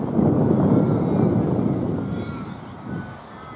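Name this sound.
wind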